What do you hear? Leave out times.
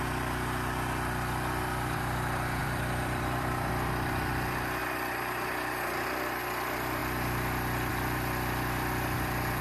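Small engine on a self-propelled guardrail post driver running steadily at a constant speed, driving the machine's hydraulics.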